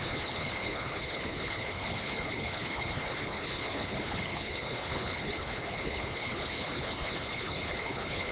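A faint, steady chorus of night insects: several unbroken high-pitched trills at different pitches, over a low hiss.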